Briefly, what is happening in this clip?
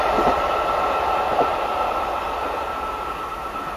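KiYa E195 series rail-transport train running away into the distance.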